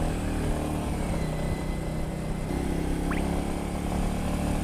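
Royal Enfield 350's single-cylinder engine running steadily at cruising speed, heard from the rider's seat. The engine note changes a little under three seconds in.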